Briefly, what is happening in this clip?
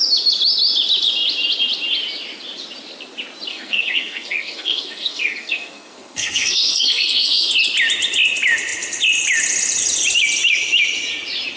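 Hot oil sizzling and crackling in a wok as vegetable fritter batter deep-fries.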